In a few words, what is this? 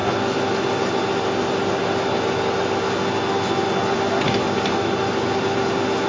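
metal lathe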